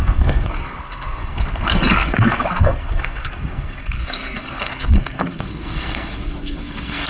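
Handling noise on a boat as a fish is unhooked with metal lip grips: scattered knocks and clicks. About five and a half seconds in, a steady low hum from a boat motor starts.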